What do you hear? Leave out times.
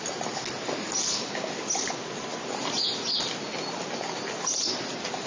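A dog tearing and chewing grass: faint, irregular crisp snaps and crunches.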